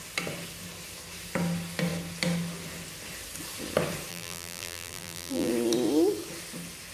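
Wooden spatula stirring and scraping thick beef serundeng around a nonstick pan, with a few sharp scrapes against the pan, over the sizzle of the mixture frying as its last liquid cooks off.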